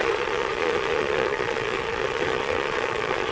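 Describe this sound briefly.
Steady rush of wind and road noise on a bike-mounted camera's microphone as a bicycle descends at about 28 mph.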